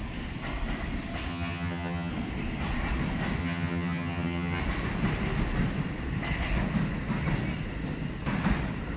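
Keio electric commuter train running along the track past the platform, with a steady low rumble and wheels clacking over rail joints several times.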